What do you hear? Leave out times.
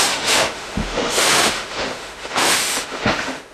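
Rustling and swishing of a nylon bivvy bag's fabric as it is pulled, spread and smoothed out by hand, in a series of brushing strokes.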